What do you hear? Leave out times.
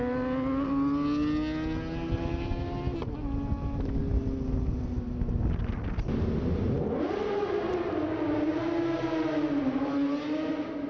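Sportbike engines with aftermarket exhausts accelerating hard. First a Kawasaki Z1000 with an Akrapovic exhaust and a Benelli 300 pull away with a long, slowly rising engine note.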